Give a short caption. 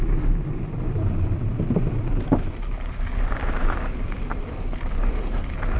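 Wind rushing over the microphone of a camera on a mountain bike descending a dirt trail, mixed with tyre noise from the dirt and occasional knocks and rattles from the bike.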